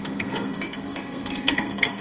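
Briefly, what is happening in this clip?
Small irregular metallic clicks and taps, a dozen or so, from fingers handling the Gaggia Classic's steam wand tube and lock nut against the brass steam valve fitting. A low steady hum runs underneath.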